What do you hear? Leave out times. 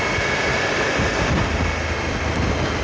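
Suzuki V-Strom's V-twin engine running at road speed.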